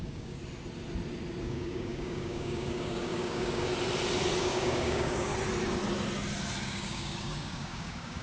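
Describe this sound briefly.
A passing vehicle.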